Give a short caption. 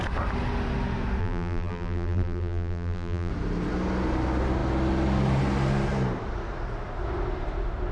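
City street traffic.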